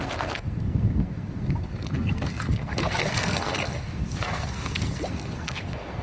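River water splashing and gurgling close to the microphone in three spells as a hand releases a fish in the shallows, over a steady rumble of wind on the microphone.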